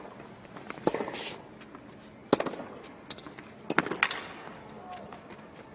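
Tennis rally on a hard court: the ball is struck back and forth by rackets, with sharp single hits about every second and a half.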